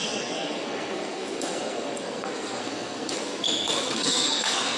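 Badminton rally on an indoor court: sharp clicks of rackets striking the shuttlecock, one about one and a half seconds in and a quick series in the second half, with brief squeaks of shoes on the court floor.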